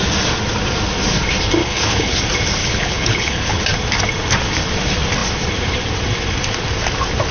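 Pet mice scurrying and climbing over fleece, wood and cage litter: light scratching and scattered small clicks, the sharpest about three and a half seconds in, over a steady hiss.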